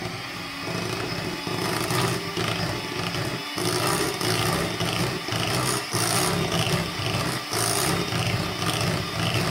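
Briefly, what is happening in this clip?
Electric hand mixer running steadily, its twin beaters whisking butter, sugar, egg and flour into cake batter in a glass bowl.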